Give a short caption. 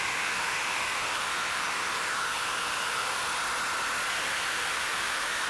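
Makita GA6010 150 mm angle grinder (1050 W, 10,000 rpm) running free with no load, its motor and cooling fan giving a strong, steady whine.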